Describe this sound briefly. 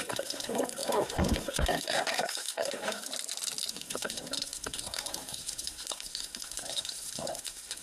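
Muffled underwater water noise heard through a submerged camera.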